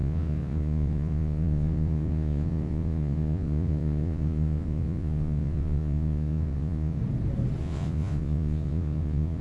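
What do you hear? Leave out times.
Idling engines of motorcycles and other traffic waiting at a red light: a steady low rumble.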